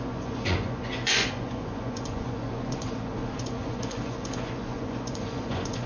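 Light clicking of a computer mouse and keyboard: a scatter of faint short ticks over a steady low hum, with one louder short noise about a second in.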